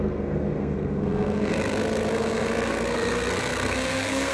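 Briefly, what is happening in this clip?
Carbureted Ford 351 Windsor small-block V8 in a BMW race car, heard from inside the cabin, pulling hard through the gears at racing speed.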